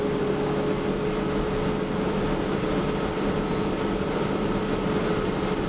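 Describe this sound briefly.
Interior ride noise of a 2011 Gillig Advantage transit bus: a steady rumble under a drivetrain whine.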